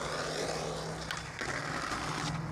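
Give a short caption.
Skateboard wheels rolling on rough concrete.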